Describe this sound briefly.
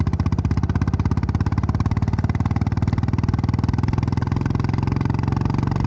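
Royal Enfield Bullet's single-cylinder engine running under way at low speed, its note dipping a couple of times as the throttle eases. Three short horn beeps sound over it.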